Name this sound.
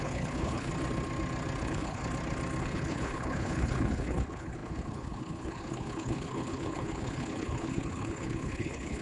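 wind, tractor engine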